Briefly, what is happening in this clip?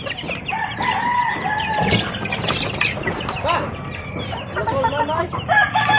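A flock of young gamefowl chickens, one to three months old, cheeping and clucking as they peck around.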